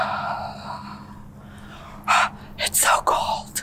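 A woman's long, breathy sigh, then several short, sharp breaths through clenched teeth near the end, the sound of someone shivering in the cold.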